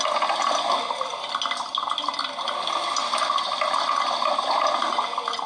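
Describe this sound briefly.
Coffee machine running, a steady watery hiss with many small crackles.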